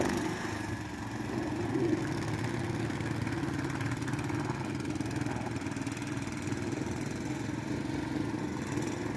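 Small long-tail outboard motor on a wooden boat, running steadily as it drives the boat away through the water.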